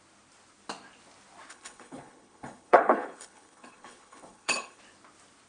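Serving spoon scooping carrots from a bowl, knocking and scraping against the bowl and plates: a few sharp clinks, a louder scrape about two and a half seconds in, and a clink that rings briefly about four and a half seconds in.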